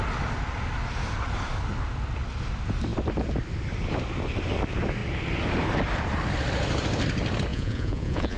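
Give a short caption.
Wind buffeting the microphone of a camera on a moving bicycle, a steady low rumble, with road and traffic noise under it.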